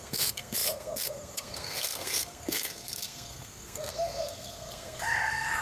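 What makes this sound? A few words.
rooster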